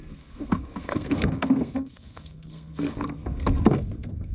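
Handling noise as a halibut is pushed into a bag on a fishing kayak: irregular rustling, scraping and knocks, in two busy spells about a second and about three and a half seconds in.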